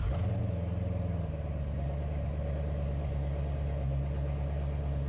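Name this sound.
car engine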